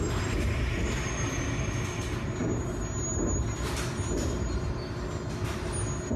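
Inside a retrofitted resistance-control Seoul Subway Line 1 electric train slowing to a stop at a station platform: steady rumble of wheels and running gear under braking, with a sudden louder thud near the end.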